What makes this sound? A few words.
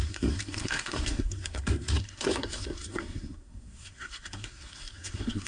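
boat deck knocks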